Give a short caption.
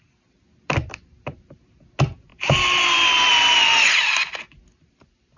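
Cordless electric screwdriver driving screws into the underside of a Roomba 675 robot vacuum.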